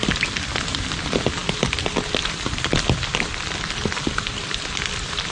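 Rain falling into a shallow puddle: a steady hiss with many separate drops landing in the water, a couple of louder drops about halfway through.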